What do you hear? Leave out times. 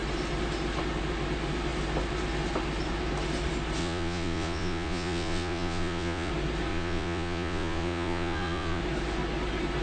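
Cummins LT10 inline-six diesel of a Leyland Olympian double-decker bus running steadily under way, heard from inside the lower deck.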